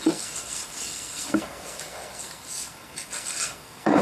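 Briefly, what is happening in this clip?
Two runs of knocks on wooden boards as the pieces of a frame are tapped into place by hand.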